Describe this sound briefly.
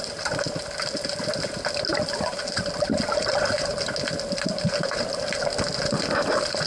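Underwater sound picked up by a submerged camera: a steady muffled rush of moving water with many small clicks and crackles scattered through it, over a constant hum.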